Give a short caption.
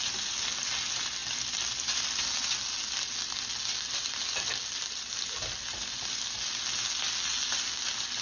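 Sliced beef hot links frying in oil in a cast iron skillet, stirred with a wooden spatula: a steady high sizzle with scattered small pops and crackles.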